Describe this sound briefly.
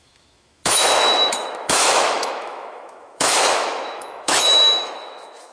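Five pistol shots fired outdoors.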